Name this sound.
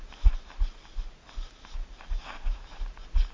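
footsteps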